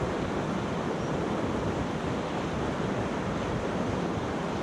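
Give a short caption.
Mountain river rushing steadily over a pebble bed, an even, unbroken noise of flowing water.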